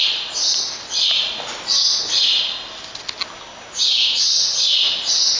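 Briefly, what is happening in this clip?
A bird calling: short, high chirps in groups of two to four, each chirp stepping down in pitch.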